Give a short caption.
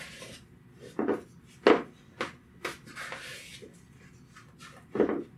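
Wooden spoon tossing flour-dredged beef cubes in a mixing bowl: soft scraping and rubbing of the spoon and meat against the bowl, broken by several sharp knocks of the spoon on the bowl's side.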